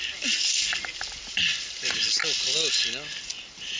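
Scattered clicks, knocks and scrapes from handling a mountain bike caked in thick clay mud, two sharper knocks standing out in the middle. A man's voice speaks briefly near the end.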